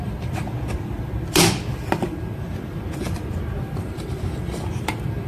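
Clicks and light knocks of a hard plastic jewellery organizer box being handled by hand, with one sharp click about one and a half seconds in and a few fainter ticks around it.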